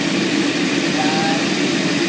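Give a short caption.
Steady hum of the electric blower fan that keeps an inflatable water slide inflated.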